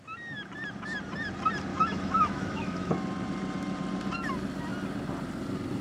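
A flock of gulls calling, many short yelping calls overlapping, with one longer held call near the middle, over the steady low hum of a boat's outboard motor running.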